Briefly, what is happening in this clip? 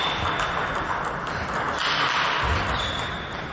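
Celluloid-type table tennis ball struck by rubber bats and bouncing on the table in rallies: short, sharp pings and knocks at irregular intervals, over a background of voices in the hall.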